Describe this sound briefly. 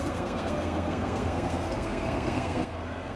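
Diesel engine of heavy earthmoving machinery running, its pitch slowly rising and falling.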